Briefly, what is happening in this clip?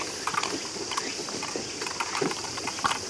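Steady, high-pitched insect chorus with scattered clicks and knocks over it.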